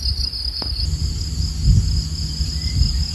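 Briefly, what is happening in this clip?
Looped ambient soundtrack of steady cricket-like chirring over soft low pulses.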